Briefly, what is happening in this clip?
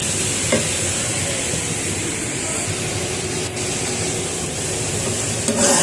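Leafy greens (shak) sizzling as they stir-fry in a pan, with a metal spatula scraping and tapping against the pan.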